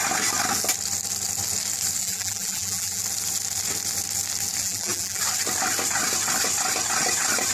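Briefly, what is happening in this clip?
Egg fried rice sizzling steadily in a wok over a gas flame, with a utensil scraping and knocking against the wok in three bouts of rapid stirring.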